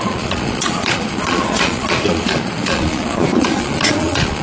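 Metal spoons clinking and tapping against ceramic plates and bowls during a meal: a string of sharp, irregular clicks.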